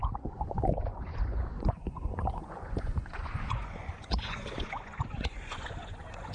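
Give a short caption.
Seawater sloshing and splashing against an action camera at the surface, with irregular knocks and surges and a heavy low rumble.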